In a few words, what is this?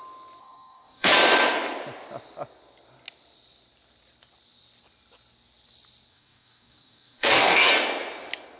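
revolver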